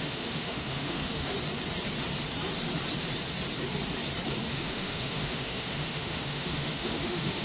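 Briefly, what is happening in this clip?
Shallow mountain stream flowing over granite rocks: a steady rushing of water, with a steady high hiss above it.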